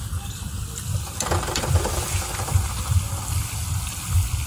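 Batata vadas deep-frying in a kadhai of hot oil: a steady sizzle of bubbling oil, with two sharp clicks about one and a half seconds in and a low rumble underneath.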